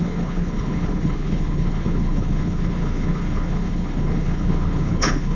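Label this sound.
hum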